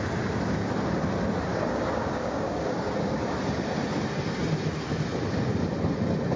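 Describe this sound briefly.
Class 37 diesel locomotives and a rake of coaches rolling in along the platform, the locomotives' English Electric engines running under the noise of the wheels on the rails.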